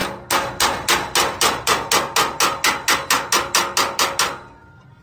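Rapid, even hammer blows on steel, about four to five a second, each ringing briefly; they stop about four and a half seconds in.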